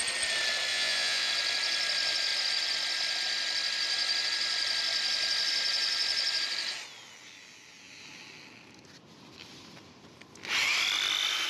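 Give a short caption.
Electric drill spinning a small rotary bit against a rusty steel adjustable wrench, grinding off the rust.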